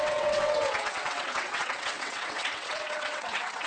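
Audience applauding: many hands clapping steadily. A single held tone sounds over it during the first second.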